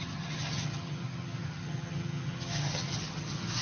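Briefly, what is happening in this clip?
Wet squelching and light patter of hands handling raw liver in a wok in a steel sink, over a steady low hum.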